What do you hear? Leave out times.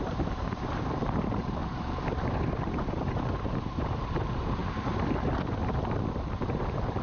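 Wind rushing over the microphone of a camera on a moving Royal Enfield Himalayan, with the bike's single-cylinder engine running steadily beneath at cruising speed.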